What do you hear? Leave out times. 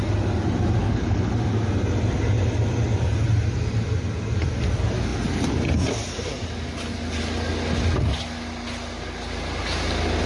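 Hyundai R2.0 four-cylinder turbodiesel idling, a steady low hum heard from inside the cabin. A few sharp clicks and knocks come at irregular moments.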